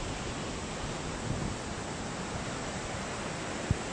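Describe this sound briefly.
Steady rush of a waterfall and stream pouring over rocks.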